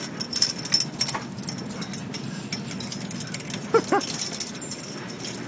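Hay rustling with scattered sharp clicks and clinks as a small animal tumbles in it, then two short rising cries from a small animal about three and a half seconds in.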